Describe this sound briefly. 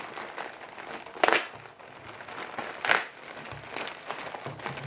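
Thin plastic packaging bag crinkling and rustling as it is handled and pulled open to get the hat out.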